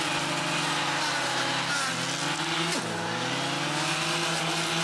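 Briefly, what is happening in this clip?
Motorised power tool running while bramble thickets are cut back, its engine speed rising and falling.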